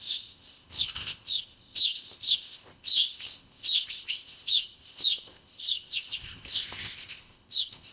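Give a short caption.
House sparrow nestlings close to fledging, chirping over and over from the nest.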